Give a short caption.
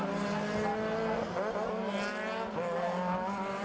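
Several Dallara Formula 3 single-seaters' four-cylinder racing engines accelerating hard together out of a chicane. Overlapping engine notes keep rising in pitch and dropping back at each upshift.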